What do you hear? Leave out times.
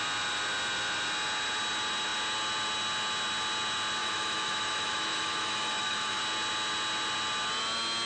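Brushless electric motor and propeller of a Bixler 3 foam RC plane whining steadily in flight, its pitch stepping up or down several times as the throttle is changed.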